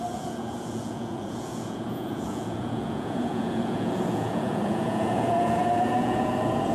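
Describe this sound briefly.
JR West commuter electric train running along the station platform: wheels rumbling on the rails and the traction motors whining, the whine rising in pitch.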